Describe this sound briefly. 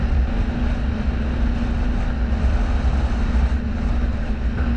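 Snowmobile engine running at riding speed under a steady rush of wind.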